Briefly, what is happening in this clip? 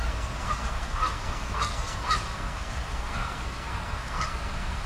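Geese honking, many short separate calls scattered throughout, over a steady low rumble.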